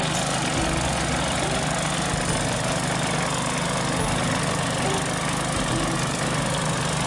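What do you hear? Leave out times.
The 7 HP petrol engine of a walk-behind clipper-type grass cutter running steadily as it cuts through tall grass.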